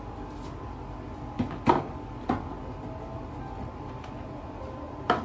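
Four hard plastic knocks and clacks, the loudest about one and a half seconds in: plastic pet food and water dispensers being set down and handled on a tiled floor. A steady background hum runs underneath.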